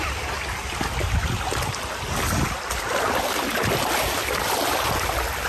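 Traxxas TRX-4 RC crawler wading through a shallow rocky creek: irregular splashing and sloshing of water against the truck over the steady run of the stream, the splashes picking up from about a second in.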